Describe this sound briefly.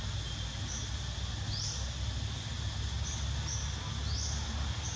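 Outdoor ambience: a steady high-pitched drone over a low rumble.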